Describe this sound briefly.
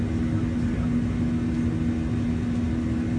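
Jet airliner's engines heard from inside the cabin while climbing out after takeoff: a loud, steady drone with a strong low hum of two steady tones over a rumble.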